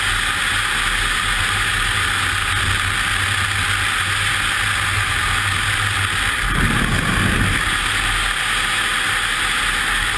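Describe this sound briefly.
Ski-Doo snowmobile running at speed along a snowy trail, a steady engine and track drone.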